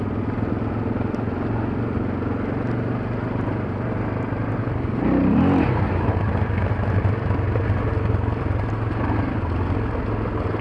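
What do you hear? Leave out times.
Trail motorbike engine running steadily under way on a rough, snowy track, with rumble and crackle from the ride.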